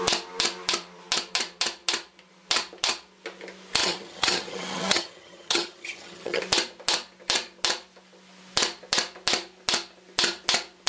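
Pneumatic nail gun firing into thin wooden strips, a sharp clack with each shot, in quick irregular runs of two to four shots about two to three times a second.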